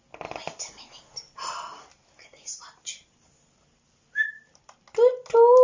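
After some soft whispering, a person gives a long whistled owl-like hoot about four and a half seconds in, rising briefly and then held steady.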